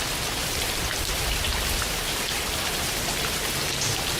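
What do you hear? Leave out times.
Steady rain falling, with scattered individual drops ticking through it.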